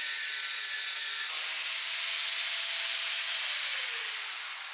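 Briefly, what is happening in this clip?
Bosch GWS 800 angle grinder (800 W, 4-inch) cutting a 10 mm steel rebar with an abrasive cutting wheel: a loud, steady grinding hiss.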